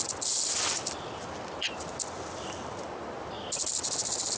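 A rattlesnake's rattle giving short dry rasps and a brief hissing buzz in the first second, then a couple of sharp clicks. About three-quarters in, a fast, continuous, high-pitched pulsing buzz starts and is the loudest sound.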